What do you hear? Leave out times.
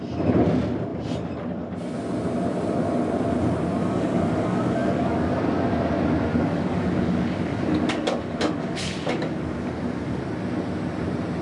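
British Rail Class 05 diesel shunter running in motion, heard from inside its cab.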